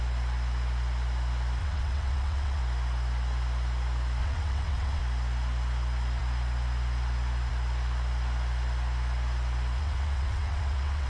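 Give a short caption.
Steady low electrical hum with a faint hiss behind it, unchanging throughout, with no other sound.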